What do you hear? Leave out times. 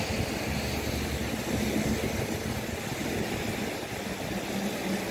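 Cars driving slowly through a flooded street, tyres swishing through the standing water over a steady engine hum.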